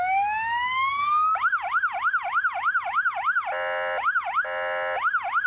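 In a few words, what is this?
fire engine siren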